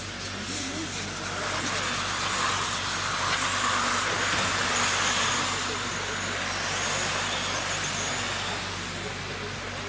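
Radio-controlled cars running laps on an asphalt track: a rushing whir of motors and tyres with a faint high whine, swelling about one and a half seconds in as the cars come close and easing off toward the end.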